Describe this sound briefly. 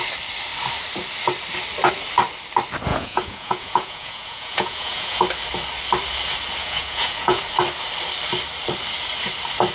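A spatula tapping and scraping against a pan in quick, irregular clicks as boiled cassava is mashed and stirred into sautéed onions, over a steady frying sizzle.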